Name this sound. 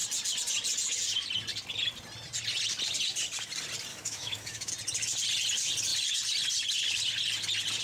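budgerigar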